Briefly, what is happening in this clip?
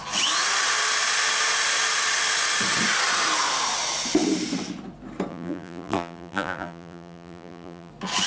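Power drill drilling holes in an LED-strip channel.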